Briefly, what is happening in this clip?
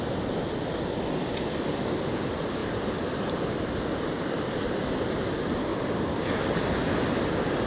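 Ocean surf washing steadily around a wading angler, with wind on the microphone.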